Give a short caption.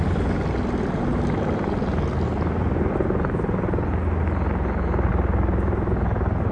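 MV-22 Osprey tiltrotor hovering low and settling to land with its twin proprotors in helicopter mode: loud, steady, deep rotor noise.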